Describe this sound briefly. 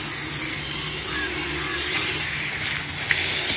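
Russell's viper giving a long, steady defensive hiss.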